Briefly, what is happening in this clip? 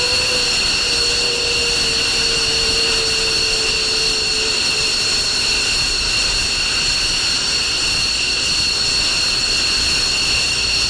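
F-15 fighter's F100 turbofan engines running with a steady, loud, high-pitched whine.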